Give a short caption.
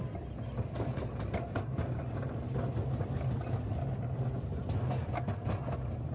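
Miniature ride-on train rolling along its track: a steady low rumble with many short clicks and clacks from the wheels on the rails.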